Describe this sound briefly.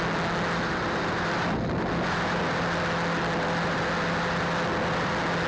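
Steady motor hum under heavy wind rush, picked up by a camera riding on a radio-controlled model plane in flight.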